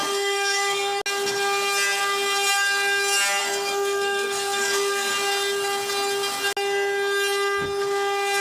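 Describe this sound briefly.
Eight CNC router spindles running together, a steady high-pitched whine with a hiss of cutting as the bits carve square wooden blanks turning on rotary axes.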